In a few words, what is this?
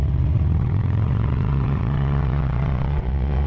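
motorcycle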